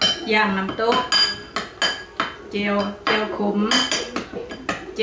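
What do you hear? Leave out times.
A metal spoon repeatedly clinking and scraping against a bowl while mixing a sauce.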